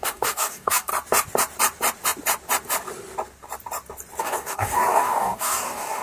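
Pastel pencil scratching across pastel paper in quick short strokes, about four or five a second, running into a longer, steadier rub over the last couple of seconds.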